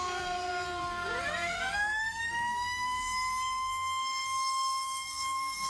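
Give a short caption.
A siren slowly falling in pitch.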